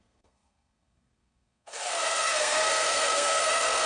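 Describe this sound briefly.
Small electric motor and gearing of a 1970s Gama toy forklift whirring steadily as the mast lifts the forks.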